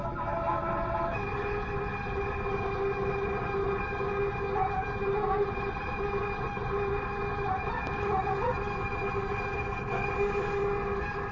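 Solo soprano saxophone sustaining long, unbroken notes: one held note shifts down to a lower one about a second in, and the lower note is then held without a break, with a bright, overtone-rich tone that eases off near the end.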